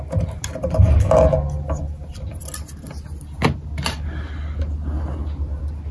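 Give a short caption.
Plastic Stratocaster pickup covers being worked off the pickups and handled: a few sharp clicks and small knocks.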